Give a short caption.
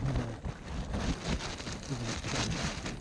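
Crackling plastic rubbish bag being handled, with footsteps on leaf litter.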